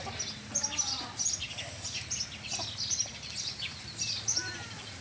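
Birds chirping in the background: many short, high chirps repeating every half second or so.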